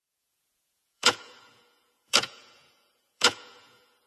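Three sharp, evenly spaced clicks a little over a second apart, each with a short ringing tail.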